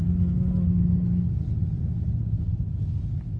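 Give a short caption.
Car engine and road noise heard from inside the cabin while driving slowly: a steady low rumble.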